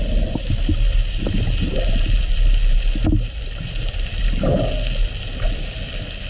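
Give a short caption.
Underwater sound of a speared thicklip trevally struggling on the spear shaft and line beside a wooden speargun, with irregular knocks and rattles over a low rumble.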